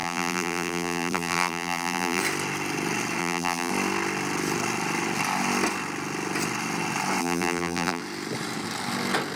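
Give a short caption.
Precast concrete lintel-making machine running, its vibrator motors droning steadily as it forms concrete on the casting bed.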